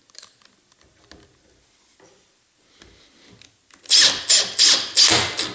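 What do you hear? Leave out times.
A drill driving screws into wooden door jamb extensions in short bursts, with knocks.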